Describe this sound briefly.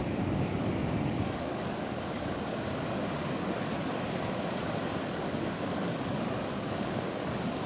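Whitewater rapids rushing steadily, a dense, even wash of churning water noise.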